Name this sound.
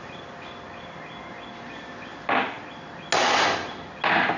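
hammer strike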